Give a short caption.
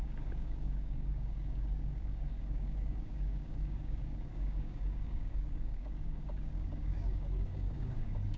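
Steady low rumble of a delivery vehicle heard from inside its cab.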